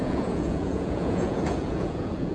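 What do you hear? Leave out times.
MBTA Red Line subway train pulling into an underground station and running along the platform, a steady rumble of wheels and motors with faint wheel squeal.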